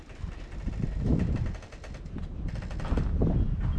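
Wind buffeting the microphone in a low rumble that swells twice, with footsteps crunching on dry, sandy ground.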